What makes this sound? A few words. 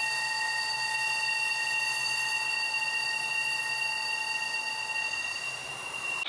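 train horn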